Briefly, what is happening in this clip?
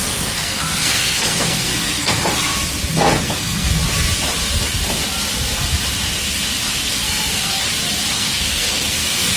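Food frying in a pan, stirred with long cooking chopsticks.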